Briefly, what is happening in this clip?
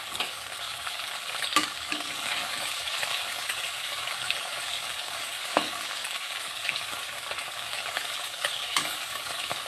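Small whole fish dropped into hot oil in a metal wok, setting off a loud sizzle that slowly settles into steady frying.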